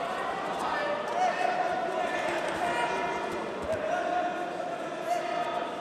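Voices calling out and shouting in drawn-out cries, echoing around a large sports hall, with scattered light thuds.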